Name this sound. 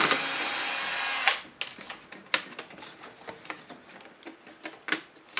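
electric screwdriver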